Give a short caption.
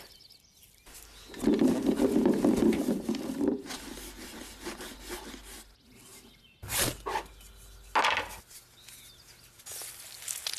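Close-up food-preparation sounds in short separate takes: scattered clicks and knocks.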